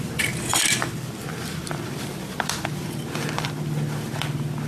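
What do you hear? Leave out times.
A knitted cloth towel rustling and rubbing as hands wrap it around a bowl.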